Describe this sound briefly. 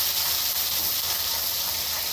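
Onion paste sizzling as it fries in hot mustard oil and ghee in a kadai while being stirred with a spatula. The sizzle is loudest just after the paste goes in and slowly dies down.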